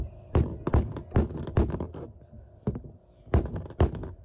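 Claw hammer striking an AirPods charging case wedged in a plastic pencil sharpener: sharp knocks of steel on plastic. They come in two runs, about four quick strikes, a pause of over a second, then three more.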